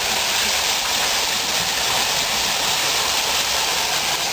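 Small waterfall: thin streams of water falling down a rock face and splashing into a shallow pool, a steady, even rush of water.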